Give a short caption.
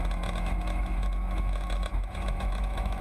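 Onboard sound of a Caterham Seven racing: its four-cylinder engine running hard, the pitch stepping up and down several times, over a steady low rumble of wind on the microphone of the open car.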